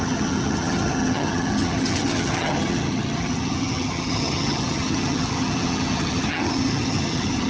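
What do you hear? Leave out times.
Caterpillar hydraulic excavator's diesel engine running steadily under load while it digs and loads soil into a dump truck. Sharp metal clanks come now and then from the bucket and boom.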